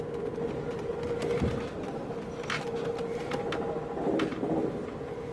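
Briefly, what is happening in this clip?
Amtrak Coast Starlight passenger train running at speed, heard from inside the car: a steady hum over a rumble, with a few sharp clicks and knocks.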